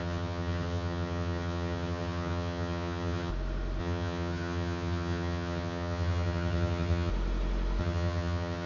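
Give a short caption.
Semi truck's diesel engine idling with a steady low hum while a fuel nozzle fills the truck's saddle tank with diesel.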